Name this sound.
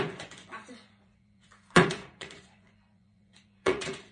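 bottle flip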